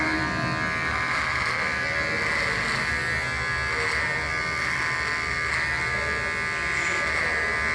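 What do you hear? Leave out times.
Electric hair clippers buzzing steadily as they are run along the jaw and neck, shaving off a full beard.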